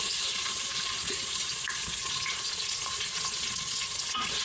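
Sliced onions sizzling in hot Dalda ghee (hydrogenated vegetable fat) in an aluminium pressure cooker, as they begin browning. The steady hiss eases slightly, with a few sharp clicks near the end.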